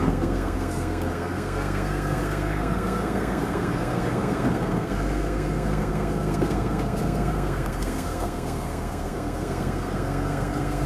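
Car engine running at low speed, heard from inside the cabin on a rough, muddy dirt track, with a steady rumble and occasional knocks from the car bumping over the ruts.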